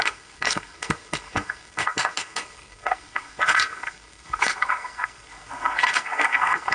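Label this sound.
ice chewing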